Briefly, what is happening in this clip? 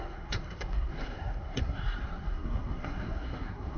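Wind rumbling on the microphone.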